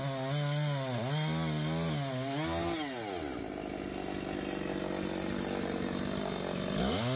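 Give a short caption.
Chainsaw cutting through a fallen tree limb.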